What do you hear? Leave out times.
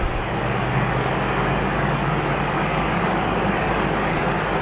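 Airbus A380's four Rolls-Royce Trent 900 turbofan engines running at taxi power as the jet rolls past, a steady jet rumble with a faint low hum.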